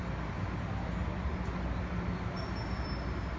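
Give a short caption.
Interior running noise of an MTR M-Train EMU slowing into a station: a steady low rumble of wheels and running gear.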